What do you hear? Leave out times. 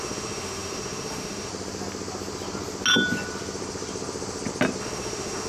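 Kitchen knocks and clinks on a wooden board.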